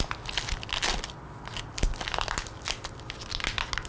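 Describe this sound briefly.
Small metal hardware clinking and tapping: bolts and washers being handled and set into the case saver plate, in a string of irregular sharp clicks with brief small metallic rings.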